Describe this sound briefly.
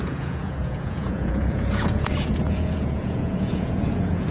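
Car interior while driving: steady engine and road rumble, with scattered light clicks and knocks.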